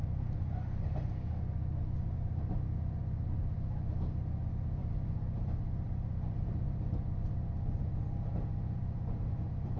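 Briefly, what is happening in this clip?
Onboard running sound of a KiHa 48 500-series diesel railcar.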